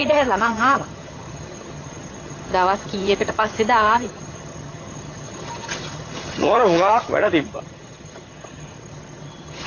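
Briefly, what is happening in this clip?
Steady high-pitched chirring of insects, with a person talking in three short phrases over it.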